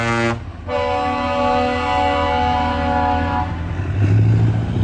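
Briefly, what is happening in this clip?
Heavy diesel trucks idling with a low rumble.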